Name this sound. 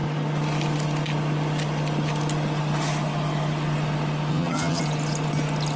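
glass containers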